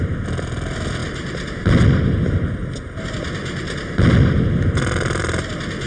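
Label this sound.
jackhammer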